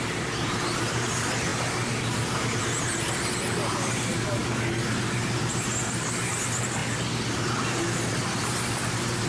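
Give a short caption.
Several electric 1/10-scale 2WD modified-class RC buggies racing: high-pitched motor whine and tyre noise in a steady din, with a steady low hum underneath.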